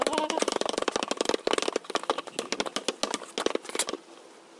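Basketball dribbled low and fast on a hard court surface, a quick run of slaps of ball on ground and hand that stops after about four seconds.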